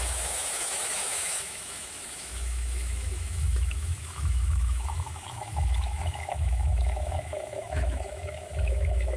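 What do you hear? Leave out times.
Milk poured in a continuous stream into an aluminium kadai, splashing and foaming.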